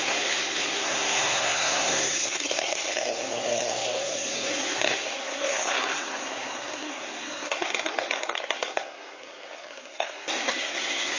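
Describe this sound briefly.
Several rally cars passing at speed one after another, their engines revving high with the pitch jumping up and down as they accelerate and lift through the bends.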